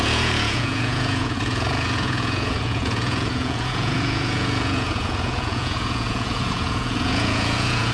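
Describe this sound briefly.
Yamaha Raptor 700 quad's single-cylinder four-stroke engine running steadily while riding on a dirt trail, its revs swelling a little now and then.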